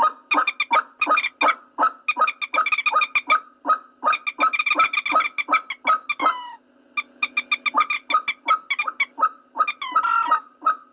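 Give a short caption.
Common moorhen calls played as a bird-lure recording.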